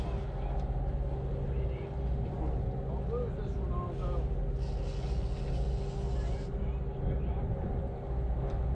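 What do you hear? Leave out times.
Sportfishing boat's engines running steadily at low trolling speed, a constant drone with a steady hum.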